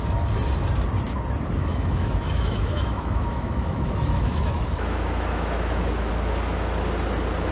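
City street traffic running past, a steady rush of road noise. About halfway through it changes suddenly to a more even, denser rush.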